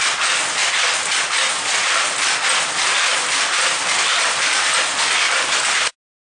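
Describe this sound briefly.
Power loom weaving terry towel cloth, running with a fast, even mechanical clatter as its sley beats up each pick.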